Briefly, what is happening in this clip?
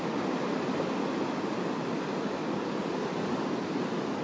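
Rough sea surf breaking and washing over rock boulders at the shore, a steady roaring wash of churning waves.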